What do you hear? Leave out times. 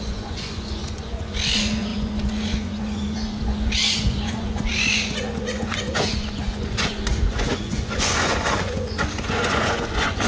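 White rhinoceroses moving and sparring on dry dirt: scattered scuffs, footfalls and short noisy bursts.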